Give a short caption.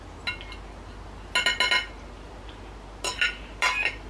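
Metal wire-mesh skimmer clinking against a stainless steel colander and ceramic plates as cooked macaroni is scooped out and served: scattered sharp clinks.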